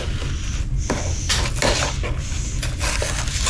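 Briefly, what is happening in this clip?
Cardboard backing card and plastic blister packaging of a die-cast monster truck toy being torn open and crinkled by hand, in scattered bursts of tearing and crackling.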